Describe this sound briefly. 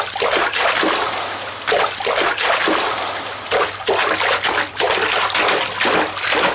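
Shallow water splashing and sloshing as a person wades and kicks through it. It comes in three stretches, each fading away, with two short silences between.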